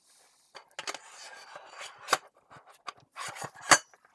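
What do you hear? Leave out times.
Lengths of black anodised 2020 aluminium extrusion clinking and knocking against each other as they are set down and stacked, with scattered light clicks and a couple of sharper metallic knocks.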